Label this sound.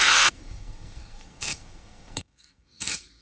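spray can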